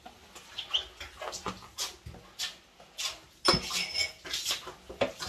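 Broom being swept over a hard floor: irregular brushing strokes and light knocks, with a short high squeak about three and a half seconds in.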